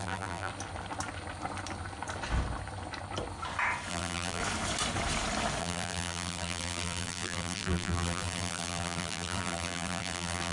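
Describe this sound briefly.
Curry simmering in a stainless steel pot, with scattered sharp clinks and knocks of a plate and utensils against the pot as sliced potatoes are tipped in and stirred.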